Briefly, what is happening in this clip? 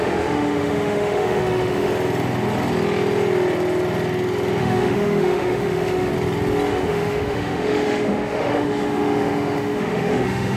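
Petrol engine of a wood chipper/shredder running hard and loud, its note sagging and picking up again a couple of times as it takes load. Brief crackles come through as branches are shredded.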